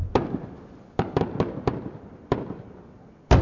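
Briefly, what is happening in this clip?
Large aerial firework shells (12-inch / 300 mm senrin shells) going off: about nine sharp booms, each with a long echoing rumble.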